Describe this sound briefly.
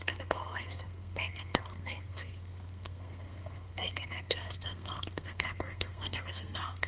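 A person reading a story aloud in a whisper, phrase by phrase, with small mouth clicks, over a steady low hum.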